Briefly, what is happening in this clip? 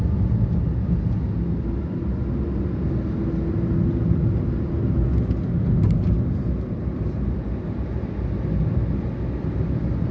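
Car driving along a road, heard from inside the cabin: steady low engine and tyre rumble, with a few faint clicks.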